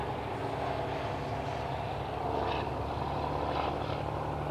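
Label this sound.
engine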